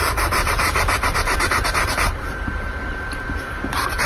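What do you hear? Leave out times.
Small paintbrush scrubbing on paper.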